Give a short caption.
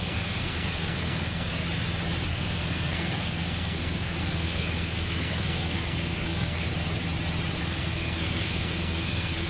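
Piper light aircraft's piston engine and propeller droning steadily in the cabin, with a constant airflow hiss over it.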